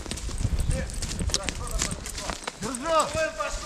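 Footsteps of a person walking over the forest floor, with soft thuds and short sharp cracks and rustles underfoot. A man's voice calls out about three seconds in.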